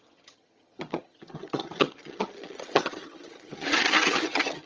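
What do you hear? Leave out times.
A cardboard shipping box being unpacked.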